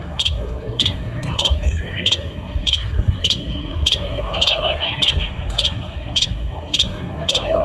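Palm squirrel calling from a tree: a steady series of short, high-pitched double chips, about three every two seconds.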